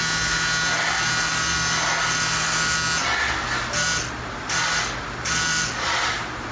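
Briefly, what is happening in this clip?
CNC Q5 tattoo pen with a cartridge needle fitted, its motor buzzing steadily.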